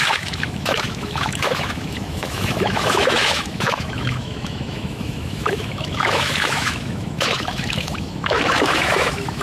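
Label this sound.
water splashing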